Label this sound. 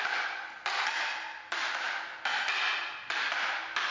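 wooden sticks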